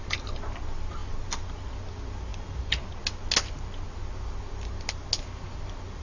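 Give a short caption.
Shell of a king black tiger prawn cracking as it is peeled apart by hand, in scattered sharp clicks.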